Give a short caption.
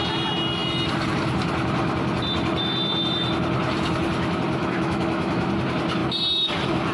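Engine of a concrete mixer and lift machine running steadily under load, with a held low hum.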